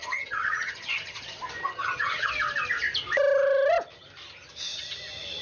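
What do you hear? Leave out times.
A mix of many caged birds calling.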